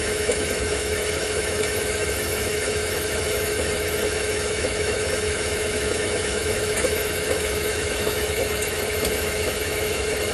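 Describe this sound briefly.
Homemade glass lathe running: a steady hum with one constant tone and an even hiss as its chain-driven chucks turn a borosilicate glass tube.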